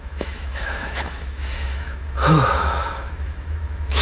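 A man's breathy sigh with a short murmur that falls in pitch about halfway through, then a sharp exhale through pursed lips near the end, over a steady low hum.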